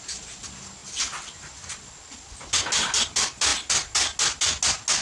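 Hammer tapping: a fast, even run of sharp strikes, about four a second, starting about two and a half seconds in, after a few faint clicks.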